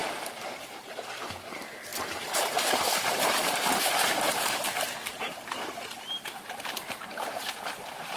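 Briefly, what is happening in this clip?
Dogs splashing through pond water as they swim and wade, with several louder surges of splashing.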